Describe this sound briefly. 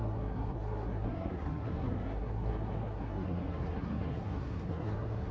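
UTV engine running at speed over a rough sand track, with wind buffeting the microphone.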